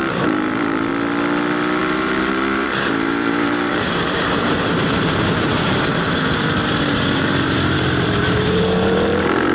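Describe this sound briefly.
Motorcycle engine at riding speed, its revs rising and falling again and again through the bends and gear changes, over a steady rush of wind on the microphone.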